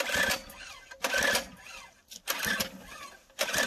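Small petrol engine on a syrup transfer pump being pull-started again and again: about four quick recoil-cord pulls, each a short whirring crank, and the engine never fires. It will not catch because its kill switch was left in the off position.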